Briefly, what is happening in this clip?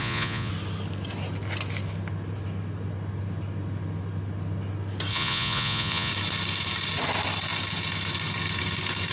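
Flux-core arc welding.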